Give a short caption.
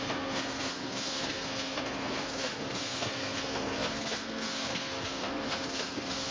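Ideal GA 400 1600 automatic cable tray welding line running, a continuous rapid mechanical clatter of many small knocks with a steady hum underneath.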